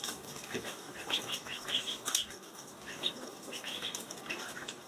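Ducklings peeping, many short high chirps in quick irregular succession, while paddling in shallow bathtub water with light splashing.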